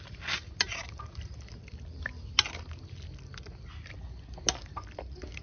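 Scattered clinks and knocks of dishes and utensils being handled while a meal is set out, four or five sharp ones spread over a few seconds, over a low steady rumble.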